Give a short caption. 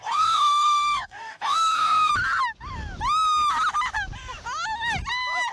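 Riders screaming on a reverse-bungee slingshot ride in flight.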